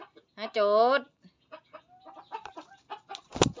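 Silkie rooster clucking low with soft clicks and scuffles, then a single sharp thump near the end as the rooster lunges at the person filming.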